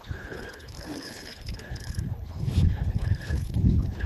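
Spinning reel worked while playing a hooked salmon: a fast run of fine mechanical clicks from the reel, with a few low thumps about two and a half and three and a half seconds in.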